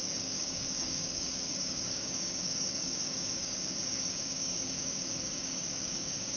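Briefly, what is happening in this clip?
Steady, high-pitched chorus of insects shrilling without a break, over the constant splash of water spilling down a small step in an irrigation channel.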